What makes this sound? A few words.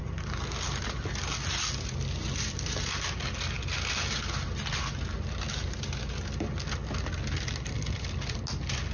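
plastic film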